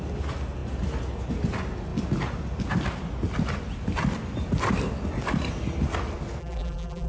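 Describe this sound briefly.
A horse cantering on sand arena footing, its hoofbeats coming in a steady three-beat rhythm.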